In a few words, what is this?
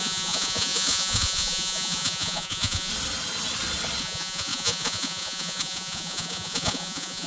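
drone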